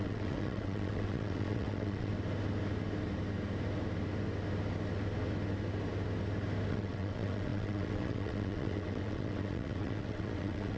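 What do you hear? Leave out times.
Tecnam P92 Echo Super's Rotax 912 flat-four engine and propeller running steadily in flight, a deep even drone heard from inside the cockpit.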